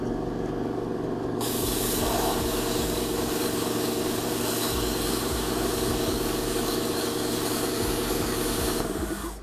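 Handheld plasma cutter cutting steel plate: a loud, steady hiss of the arc and air starts about one and a half seconds in, over the hum of a running air compressor. Near the end both die away together as the overloaded power outlets feeding them cut out at their limit.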